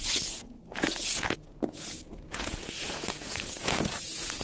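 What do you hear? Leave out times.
Rustling of wrapping paper and a satin ribbon as a gift box is unwrapped by hand.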